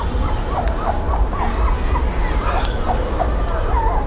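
Golden retriever puppies whimpering: a run of short, high whines that bend up and down in pitch, about three a second.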